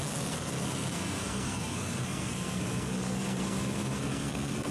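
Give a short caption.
Motorcycle engines running in a slow group ride, the nearest a 1997 Honda CBR600F's inline-four.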